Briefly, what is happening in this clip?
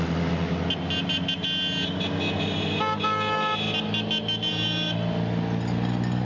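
Tractors and off-road cars driving past in a parade.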